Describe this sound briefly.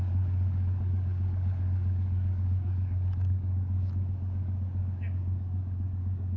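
Canal barge's diesel engine running with a steady low hum that slowly fades as the boat moves away.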